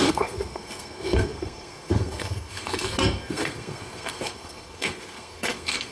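Cast-iron governor housing of a 1949 John Deere BW being flipped over and handled by hand: a brief scraping rush at the start, then a handful of separate knocks and clunks, the loudest about three seconds in.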